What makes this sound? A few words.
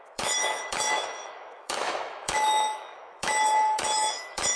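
pistol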